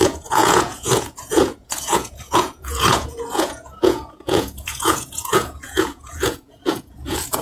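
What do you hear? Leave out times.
Carbonated ice being bitten and chewed close to the microphone.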